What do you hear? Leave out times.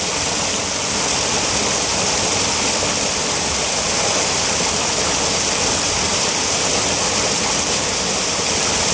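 Small creek waterfall pouring over a rock ledge and rushing through the rocky rapids below: a steady, unbroken rush of water.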